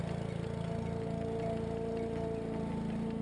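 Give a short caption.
Honda HRU216M2 walk-behind lawn mower engine running steadily at mowing speed.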